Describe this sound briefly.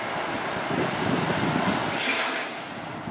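Kenworth semi tractor's diesel engine running as the truck pulls a loaded lowboy trailer slowly past.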